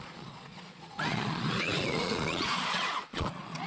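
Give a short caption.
Traxxas electric RC monster truck driven hard across grass, its motor and gear whine rising and falling in repeated bursts of throttle, with short lulls between runs.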